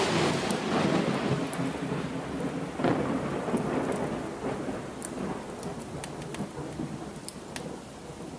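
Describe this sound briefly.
Steady rain with thunder.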